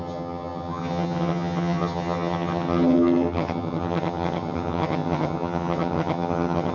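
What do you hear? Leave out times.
Joglosemarkerto passenger train passing, its wheels running on the rails in a steady rumble.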